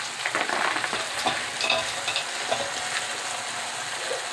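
Boiled raw-mango mixture sizzling in oil in an aluminium pot, with a steady hiss. From about half a second in come irregular scrapes and a few short clinks of a metal spatula against the pot as crumbled jaggery is tipped in.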